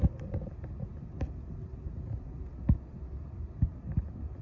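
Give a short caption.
Low wind rumble on the microphone with a few sharp knocks.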